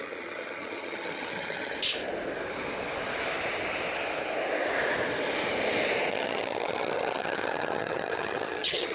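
A vehicle passing on the highway below: a steady rush of tyre and engine noise that slowly builds to a peak in the middle and eases off a little. Two short sharp clicks come about two seconds in and again near the end.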